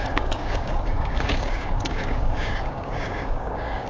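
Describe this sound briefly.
Mountain bike rolling down a rocky trail: a steady rumble of wind and tyre noise, with frequent sharp clicks and knocks as the wheels hit rocks.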